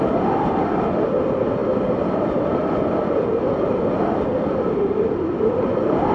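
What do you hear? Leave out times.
Howling wind.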